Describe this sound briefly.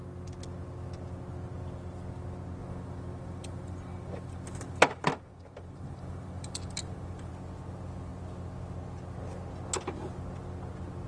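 Metal tools and parts clicking and clinking as they are handled in a pickup's engine bay.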